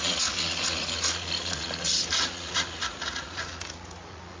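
Electric angle grinder with a sanding disc grinding a fibreglass-laminated panel in a series of short scraping passes. It stops about four seconds in, and a steady low hum runs underneath.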